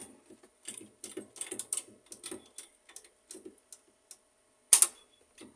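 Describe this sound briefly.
Hands handling and fitting parts on a laser printer's gear train and metal frame.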